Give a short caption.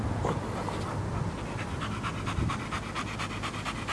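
Blue Staffordshire bull terrier panting hard and rhythmically close to the microphone.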